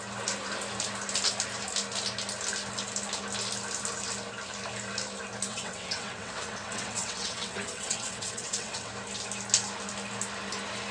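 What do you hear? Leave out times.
Shower water running from a handheld hose and splashing, with a steady low hum underneath.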